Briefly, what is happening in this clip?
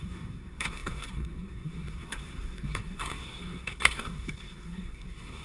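Kayak paddle strokes splashing and seawater sloshing against close rock walls as a sea kayak moves through a narrow rocky channel, over a low rumble. A few sharp knocks break through.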